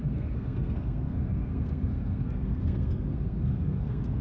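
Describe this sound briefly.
Steady low rumble of a car moving at highway speed, road and engine noise heard from inside the car.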